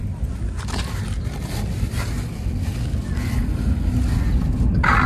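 Thin plastic bag crinkling and rustling in the hand as white grains are shaken out of it into a steel bowl, in a run of small irregular crackles. A brief, louder sound comes near the end.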